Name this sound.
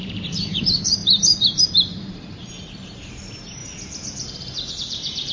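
bird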